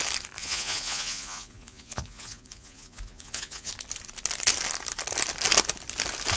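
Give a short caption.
Plastic wrappers of Panini Prizm baseball card packs crinkling and tearing open by hand, in irregular bursts with short pauses, mixed with the light clicks of cards being handled.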